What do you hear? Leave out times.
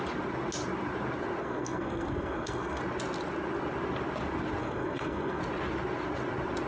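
Hands squishing and kneading wet multani mitti (fuller's earth) clay paste in a plastic basin.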